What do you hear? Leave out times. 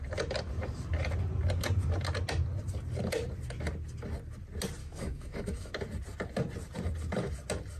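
Hand-work under a car bonnet around the fuel filter: a gloved hand and a cloth rag rubbing and scraping against hoses and pipes, with many scattered small clicks and knocks of plastic and metal parts, over a low steady hum.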